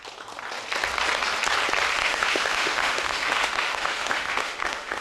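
Audience applauding: clapping breaks out suddenly, swells to full within about a second, holds steady, then begins to die away near the end.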